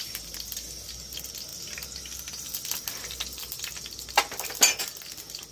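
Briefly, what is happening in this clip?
Garlic pounded in a small stainless-steel mortar with a metal pestle.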